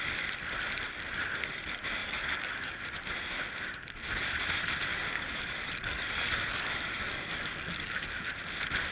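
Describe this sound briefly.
Rain and spray pattering on the camera and deck over steady wind and water noise as a Nautitech Open 40 sailing catamaran runs fast through rough water.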